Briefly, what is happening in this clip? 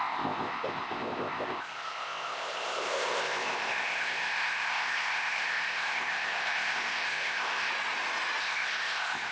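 A long freight train of covered hopper wagons rolling past close by: a steady loud rumble and clatter of wheels on the rails, with high, drawn-out squealing from the wheels on the curve.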